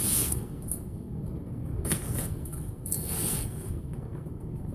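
Hands handling a cardboard box: a sharp tap at the start, then a few soft scrapes and rustles of skin and tools on the cardboard.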